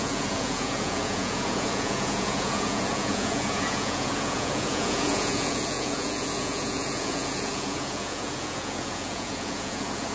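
Steady machine noise: a rushing hiss with a low hum underneath.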